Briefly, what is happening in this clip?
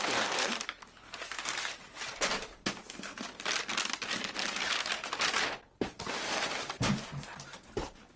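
Tissue paper crinkling and rustling loudly as hands dig through a packed shipping box.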